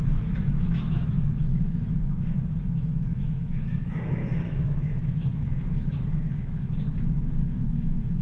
Utena, Lithuania, fence/wind
warehouse fence. contact microphone + electromagnetic antenna.
1 November, 17:20